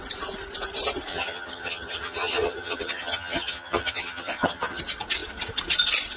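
Close-up eating sounds: noodles slurped and chewed from a glass bowl held to the mouth, with many short clicks of chopsticks and mouth smacks, and two louder slurps near the end.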